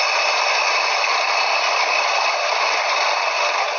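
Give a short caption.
Quad bike riding, heard as a steady rushing noise with clattering and rattling and no clear engine note.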